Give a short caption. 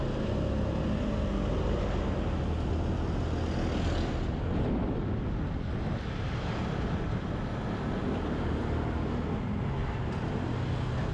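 Motorcycle engine running while riding on the open road, with wind rumbling on the microphone.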